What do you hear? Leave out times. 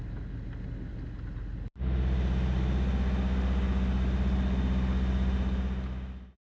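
A fishing boat's engine running steadily, a loud low drone.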